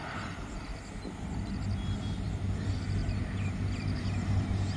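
Steady low motor hum that grows a little louder about one and a half seconds in, over outdoor wind noise, with repeated short bird chirps.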